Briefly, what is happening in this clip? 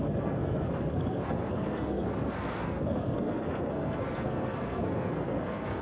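Dirt bike being ridden: its engine running under a steady, loud wash of wind noise on the microphone, with no clear change in engine pitch.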